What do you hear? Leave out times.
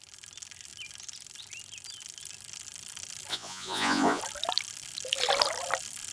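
Water trickling and pouring.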